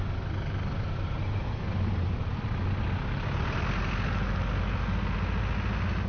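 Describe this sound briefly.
Honda motorcycle engine running at low speed with a truck's engine running close alongside.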